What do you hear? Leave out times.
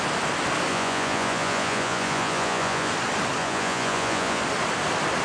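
Steady rush of stream water spilling over the low rock ledges of a tiered cascade waterfall, a full, even sound of falling and churning water.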